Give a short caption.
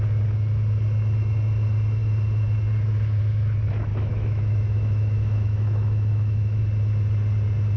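Motorcycle engine running at a steady cruising speed.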